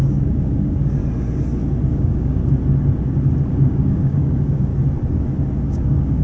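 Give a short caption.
Road and engine noise inside a moving car's cabin.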